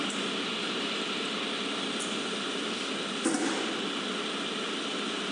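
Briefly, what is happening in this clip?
Diesel engine of a Howo fire truck's aerial lift running steadily to drive the boom hydraulics.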